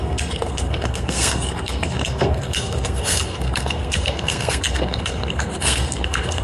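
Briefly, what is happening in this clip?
French bulldog eating soft raw beef and salmon tartare: steady wet chewing, smacking and licking, with many small clicks throughout.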